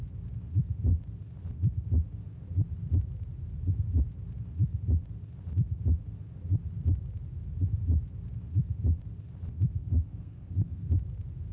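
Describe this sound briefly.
Heartbeat sound: a steady, even rhythm of paired low thumps (lub-dub) over a faint hum.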